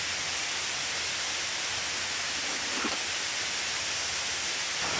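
Steady rushing of a waterfall, with a brief short sound about two and a half seconds in.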